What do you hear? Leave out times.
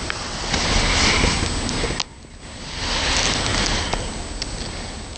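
Handling noise from the recording camera: rustling and rubbing close to the microphone, broken by several sharp clicks and knocks.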